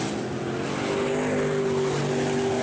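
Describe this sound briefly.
Several dirt-track race trucks running hard together, their engines at different pitches rising and falling as the trucks accelerate and lift through the turns.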